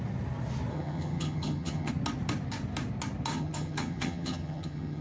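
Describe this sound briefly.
A hammer tapping on the cylinder of a small 70cc motorcycle engine.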